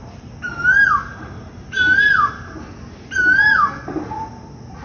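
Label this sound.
koel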